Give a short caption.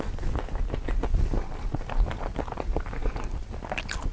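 Close-up biting and chewing of a chocolate-coated dessert. Many crisp crackles run through it as the chocolate shell is bitten and chewed.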